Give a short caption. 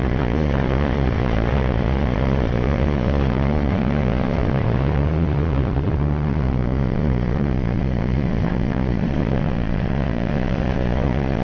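Polaris Sportsman 570 ATV's single-cylinder engine running steadily while under way.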